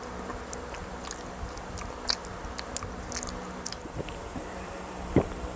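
Close, lapel-miked mouth sounds of eating: chewing, with a run of short wet clicks and smacks as sauce is licked off the fingers. Near the end come two sharp knocks, the second the loudest sound.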